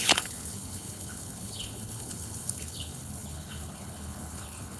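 Outdoor ambience: a short burst of noise in the first half second, then a steady low hum with a few faint high chirps.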